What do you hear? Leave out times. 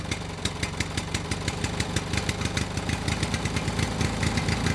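A vehicle engine running.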